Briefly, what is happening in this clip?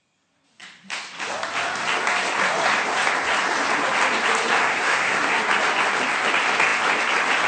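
Audience applauding.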